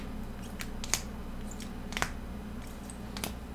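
Rigid plastic card holders clicking and tapping against each other as a stack of trading cards is flipped through, a sharp click about once a second with lighter ticks between, over a faint low hum.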